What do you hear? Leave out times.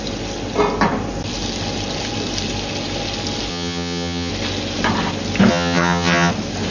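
Butter and vegetable oil sizzling in a hot non-stick pan.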